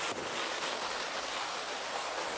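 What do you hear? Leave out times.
Heavy cardboard shipping carton dragged across a concrete floor.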